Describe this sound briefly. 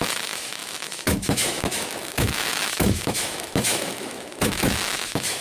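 Consumer aerial fireworks bursting overhead in rapid succession.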